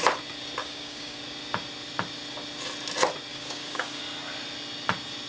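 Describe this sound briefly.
Cleaver chopping frozen beef fat into small pieces on a wooden cutting board: a dozen or so sharp knocks of the blade against the board at uneven intervals.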